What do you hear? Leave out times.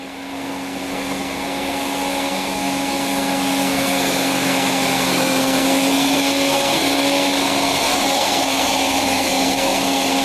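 Fendt 615 LSA tractor's diesel engine running steadily while it works a front blade on a maize silage heap.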